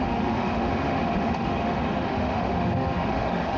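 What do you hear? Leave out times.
Freight train of boxcars and tank cars rolling past, a steady noise of steel wheels running on the rails.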